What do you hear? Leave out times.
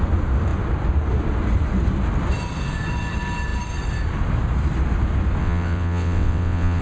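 Railroad tank cars of a slow freight train rolling past, a steady rumble and clatter of steel wheels on the rails.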